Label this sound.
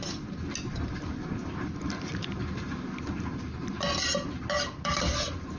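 pot and spoon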